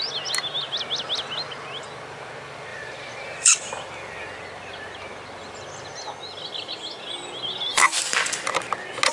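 Birds singing, with sharp cracks breaking in. One crack comes about a third of the way in, and a louder one comes about eight seconds in with a short ringing tail. A quick run of four or five cracks follows near the end.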